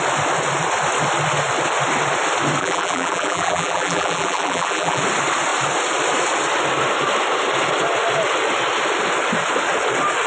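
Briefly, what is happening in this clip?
Steady rushing of floodwater flowing through a flooded lane, an even, unbroken wash of water noise.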